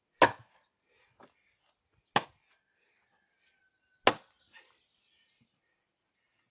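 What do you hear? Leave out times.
Lighter splitting axe chopping the edges off a log of year-old firewood.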